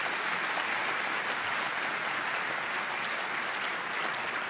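Audience applauding, the steady, dense clapping of many hands.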